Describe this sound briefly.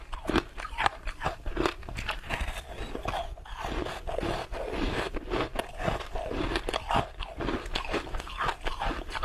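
Frozen ice topped with passion fruit pulp being bitten and chewed: many crisp crunches in quick succession.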